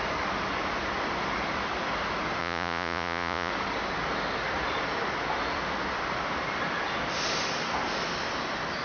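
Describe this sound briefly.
DD16 diesel locomotive, with its V12 diesel engine, idling under a steady low hum.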